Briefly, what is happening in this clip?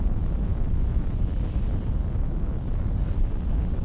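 Space Shuttle main engines and solid rocket boosters at liftoff: a loud, steady rocket roar, deepest and heaviest in the low rumble.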